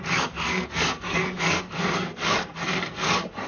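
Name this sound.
hand saw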